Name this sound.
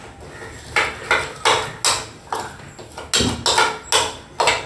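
spoon and bowl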